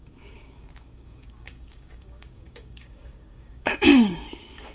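Mussel shells clicking lightly against each other and the glass dish as fingers sort through them, a few scattered clicks. About four seconds in, a short voiced sound from the eater, falling in pitch, is the loudest thing.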